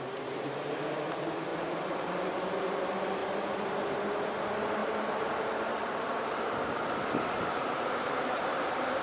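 Metrowagonmash 81-775 "Moscow-2024" metro train approaching along the tunnel into the station. Its rumble grows louder over the first few seconds, with several steady whining tones over it.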